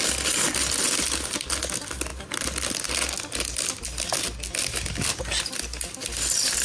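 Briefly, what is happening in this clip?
Clear plastic Lego parts bag crinkling as it is torn open and handled.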